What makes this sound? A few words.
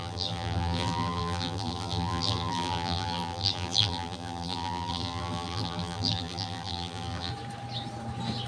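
bird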